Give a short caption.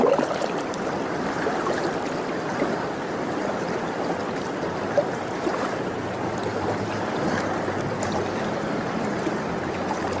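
Running stream water.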